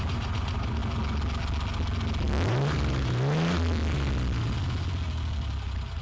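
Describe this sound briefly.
1991 Ford Explorer's 4.0 L V6 running through a GAZ-53 truck exhaust.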